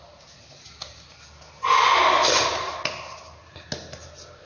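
Hands working a ball of soft bread dough, with a few soft pats and clicks. Just under two seconds in, a loud breathy rush of noise starts suddenly and fades away over about a second.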